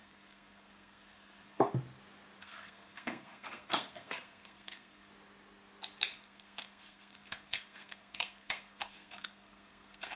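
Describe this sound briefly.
Scissors cutting a wooden ice-cream stick: irregular sharp snips and clicks as the blades bite through the wood, with a few knocks against a wooden table. A steady low hum sits underneath.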